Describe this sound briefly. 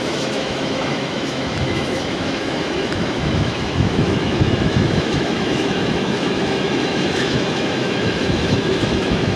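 Long intermodal freight train rolling past, a steady rumble and clatter of wagon wheels on the rails, with faint high wheel squeal.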